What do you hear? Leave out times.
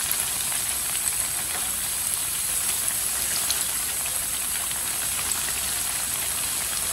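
Cauliflower chapli kababs shallow-frying in hot oil in a pan: a faint, steady sizzle, with a few light clicks of a spoon in the pan as the kababs are turned.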